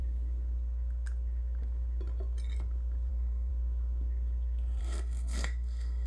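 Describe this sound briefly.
Serrated kitchen knife slicing through a thick-walled unripe green Candy Cane pepper on a plate: a few light clicks and knocks.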